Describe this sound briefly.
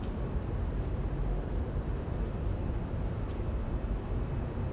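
Steady low rumbling outdoor background noise, with a few faint clicks.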